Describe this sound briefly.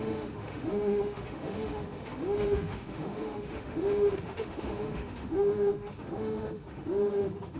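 Brastemp BWK14 top-load washing machine agitating a load of towels in water.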